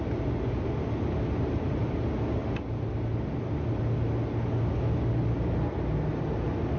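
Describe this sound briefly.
Steady drone of rooftop air-conditioning machinery running, a constant low hum under a broad whirring noise, with a few faint ticks.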